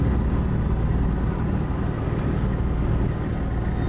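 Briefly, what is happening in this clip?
Four-wheel-drive vehicle driving slowly over a rough dirt track: a steady, low engine and road rumble.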